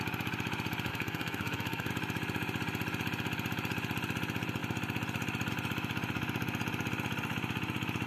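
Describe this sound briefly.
Single-cylinder Kubota RD85 diesel engine of a two-wheel hand tractor running steadily under load as it pulls a harrow through paddy mud.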